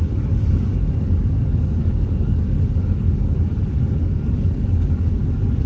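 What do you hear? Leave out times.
Steady low rumble inside a moving Toyota car's cabin: engine and tyre noise.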